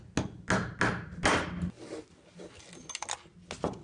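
A hammer striking a steel pin punch five times in quick succession to drive a pin out of a cast aluminum handle; the last strike is the loudest. A few lighter clicks of metal parts follow near the end.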